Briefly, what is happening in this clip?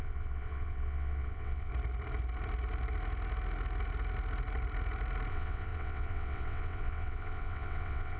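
Motorcycle cruising steadily along a road, its engine running under heavy wind rumble on the microphone.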